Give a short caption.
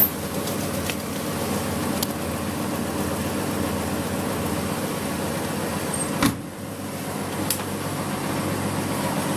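Front-loading washing machine running with a steady mechanical hum, with a few sharp clicks.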